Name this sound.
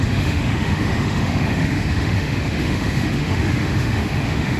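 freight train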